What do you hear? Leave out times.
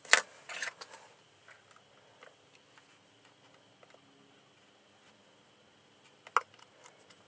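A few sharp clicks and snips of small scissors cutting book cloth and of hand tools being handled.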